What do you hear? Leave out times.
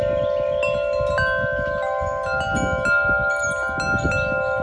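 Wind chimes ringing, many metal tones struck at irregular moments and overlapping as they ring on, over a low, gusty rumble that swells a couple of times.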